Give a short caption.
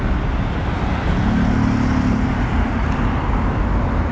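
Busy road traffic close by: a steady wash of engine and tyre noise.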